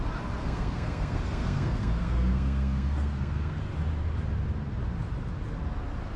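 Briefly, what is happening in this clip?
Street traffic.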